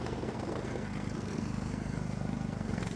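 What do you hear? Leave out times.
2006 Craftsman YS4500 lawn tractor's engine running steadily as the tractor plows up the driveway.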